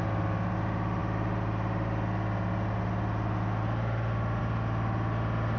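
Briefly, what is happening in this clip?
Dynahoe 160 backhoe engine running, heard from the operator's cab as the machine is driven.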